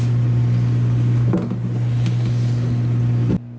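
Steady low hum of a small submersible aquarium pump running a drip-irrigation system, with an even hiss of water trickling through the wall and one light knock about a second in. The hiss cuts off abruptly just before the end, leaving a fainter hum.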